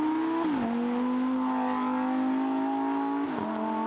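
Sports car engine accelerating hard, its note climbing through the gears with two quick upshifts, one just under a second in and one near the end.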